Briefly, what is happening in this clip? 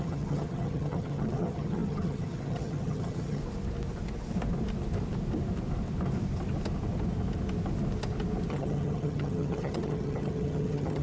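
Running noise of a 583-series sleeper train heard from inside, from a lower berth over the motor car's bogie: a steady low rumble of wheels and bogie on the rails.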